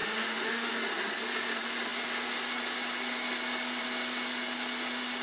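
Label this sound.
blender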